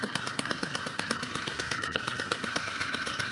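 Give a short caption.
1954 Honda Cub Type F's 50 cc two-stroke single-cylinder clip-on engine running at a steady idle.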